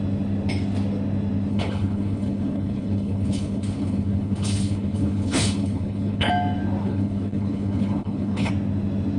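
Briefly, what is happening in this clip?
Steady low machine hum of kitchen equipment.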